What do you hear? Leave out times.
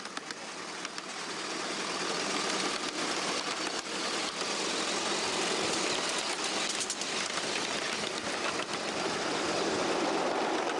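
Ridable live steam Shay, a geared locomotive, running along the track, heard from close aboard: a steady mix of its running noise and wheels on the rails.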